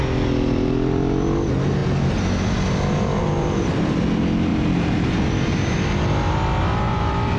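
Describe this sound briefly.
Sportbike engine at track speed, its note rising and falling several times as the rider works the throttle through corners, under heavy wind rush on the microphone.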